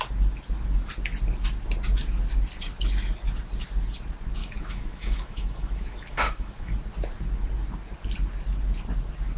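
Someone eating ice cream with a spoon close to the microphone: scattered clicks and scrapes of the spoon against the bowl and mouth, with wet eating sounds, over a steady low hum.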